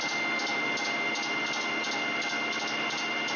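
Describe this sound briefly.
Capstan lathe running at slow speed with a steady mechanical hum and a fast, even ticking, while a tapping head in the capstan cuts a thread into a drilled hole.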